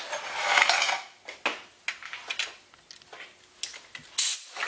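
Light metallic clinks and rattles of a leak-down tester's gauges, brass fittings and hose adapter being handled and fitted to the engine, with a brief hiss about four and a half seconds in.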